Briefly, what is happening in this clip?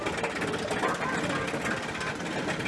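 Mack bobsled coaster train rolling along its elevated steel track with a steady, rapid clatter.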